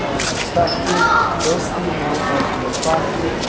Children play and biking. People chatting at the coffee shops nearby.